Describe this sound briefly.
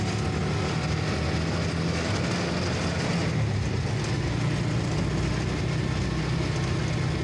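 Engine of a small motor vehicle running steadily at an even low pitch while it drives along, with a steady hiss of road and wind noise above it.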